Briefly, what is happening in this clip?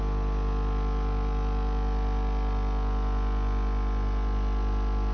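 Steady electrical mains hum at about 50 Hz with a buzzing stack of overtones, unchanging throughout, from the hall's sound system or recording feed.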